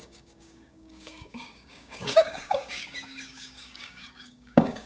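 Soft laughter from two women starting about two seconds in, after a quiet start, with one sharp short sound near the end.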